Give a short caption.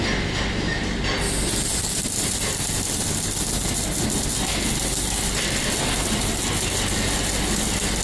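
Automatic MIG welding torches of a pallet racking beam welder arcing on a beam.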